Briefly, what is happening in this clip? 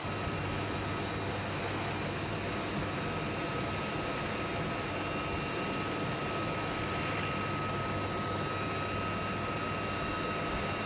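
UH-1Y Venom helicopter's twin turboshaft engines and main rotor running, a steady whine with rotor noise.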